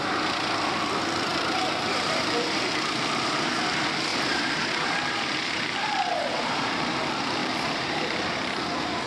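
Many racing kart engines running together at high revs as the pack passes through the bends, their overlapping notes blended into one dense, steady buzz. About five and a half seconds in, one engine's pitch falls as a kart slows.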